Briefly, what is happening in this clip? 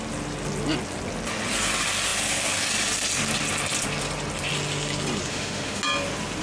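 Thick okra masala gravy sizzling in the pan as it is stirred.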